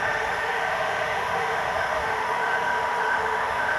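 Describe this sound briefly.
Märklin model locomotive's small electric motor whining steadily as the train runs along the track, a steady whine over a hiss.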